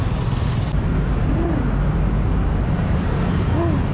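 Street traffic noise with a heavy wind rumble on the microphone. Near the end the street sound cuts off abruptly and a single bright ding rings out and fades.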